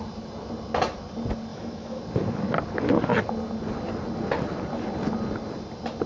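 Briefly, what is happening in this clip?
Close handling noise from a concealed camera.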